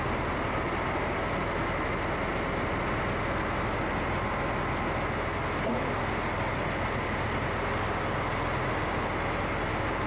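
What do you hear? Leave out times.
Steady, even running of the heavy engine of the machine lifting the mixer upright, with no change in level throughout.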